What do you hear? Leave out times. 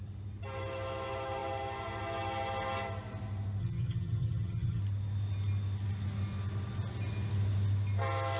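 Diesel freight locomotive air horn sounding four long blasts, several notes at once, as the train approaches a road grade crossing, over a steady low rumble. The horn is the crossing warning.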